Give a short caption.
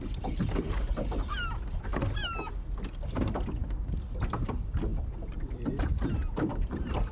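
Wind buffeting the microphone over water lapping and knocking against a small boat's hull.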